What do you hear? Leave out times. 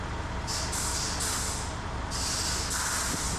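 Peterbilt truck's diesel engine idling steadily. Several short hisses of released air come from its air brake system.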